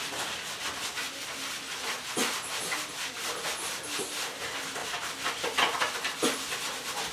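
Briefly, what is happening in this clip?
Bathwater sloshing and splashing in a tub as a miniature schnauzer is scrubbed by hand, with a run of small irregular splashes and knocks.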